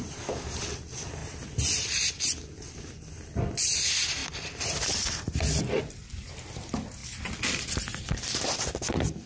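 Hands handling toilet fill-valve parts: irregular knocks and clicks with rustling, the sharpest knocks about two, five and a half and nine seconds in.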